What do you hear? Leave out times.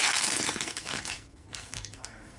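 Trading-card pack wrappers crinkling and tearing as packs are opened and the cards handled.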